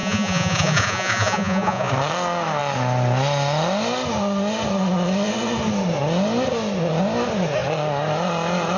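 Renault Clio rally car going through a stage on a wet road, its engine revs rising and falling several times in quick succession over the hiss of tyre spray. The sound cuts off suddenly near the end.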